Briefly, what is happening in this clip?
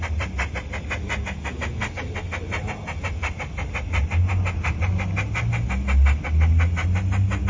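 Steam locomotive chuffing from a Zimo MS490N sound decoder loaded with a Quarry Hunslet sound project, playing through the speaker of a Bachmann OO9 open cab Quarry Hunslet model as it runs light: a fast, even beat of exhaust chuffs.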